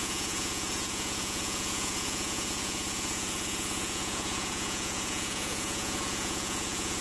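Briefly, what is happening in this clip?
Sawmill band saw and its drive engine running steadily at idle with a fast, even beat, the blade running free and not cutting.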